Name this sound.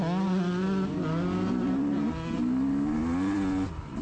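dirt bike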